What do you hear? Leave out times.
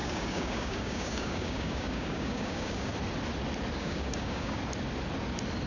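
Freight train cars rolling past: a steady, loud rumble of steel wheels on rail.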